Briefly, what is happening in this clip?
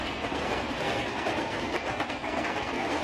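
Passenger coaches of an express train running past at speed, a loud steady rush with wheels clattering over the rail joints.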